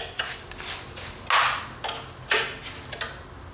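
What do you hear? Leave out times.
Metal hand tools clinking and knocking against a BMW N54 engine: a string of irregular sharp metallic knocks, each ringing briefly.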